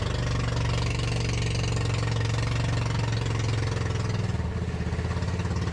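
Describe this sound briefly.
Fishing boat's engine running steadily under way: a constant low drone with no change in speed.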